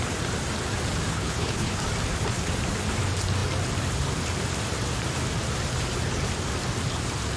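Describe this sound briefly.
Heavy rain falling on papaya leaves: a dense, even hiss with scattered sharper drop ticks.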